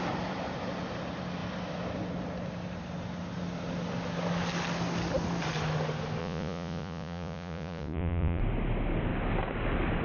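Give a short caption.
Ocean surf breaking and washing up a sandy beach, with wind on the microphone.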